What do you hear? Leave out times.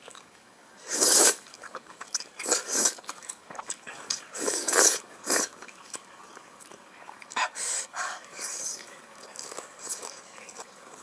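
Close-miked eating of saucy spicy fire-chicken instant noodles: steady wet chewing and lip-smacking clicks, broken by about half a dozen loud slurps as mouthfuls of noodles are sucked in.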